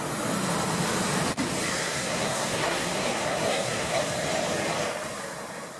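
Electric passenger train running through the station at speed: a steady rush of wheels on rail that fades away over the last second or so as it draws off.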